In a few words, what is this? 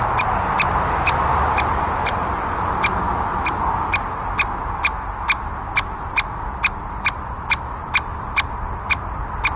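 woodpecker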